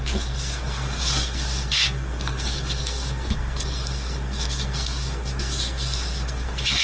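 Hands rubbing and pressing a glued paper panel flat against cardstock: soft paper rustling and rubbing, with a brief louder scrape about one and a half seconds in.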